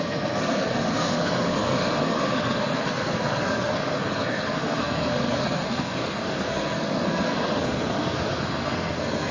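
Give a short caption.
Freight train cars rolling past: a steady, unbroken noise of steel wheels running on rail.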